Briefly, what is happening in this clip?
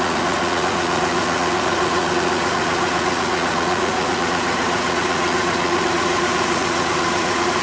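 Kato truck crane's diesel engine running steadily while hoisting a suspended work platform, a constant engine hum with a held tone over it.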